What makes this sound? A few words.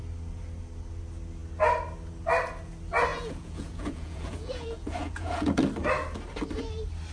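dog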